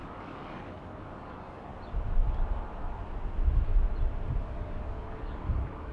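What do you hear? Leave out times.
Wind gusting and rumbling on the microphone, rising and falling in waves.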